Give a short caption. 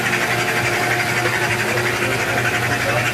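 Toyota 2JZ inline-six engine being spun steadily on a Simtester engine test stand, turned by the machine rather than firing, with oil streaming off the crankshaft into the pan.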